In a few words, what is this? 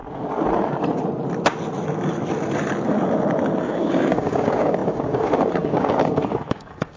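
skateboard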